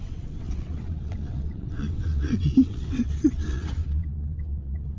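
Steady low rumble of car road and engine noise inside the cabin. A few brief voice sounds come in about two to three and a half seconds in.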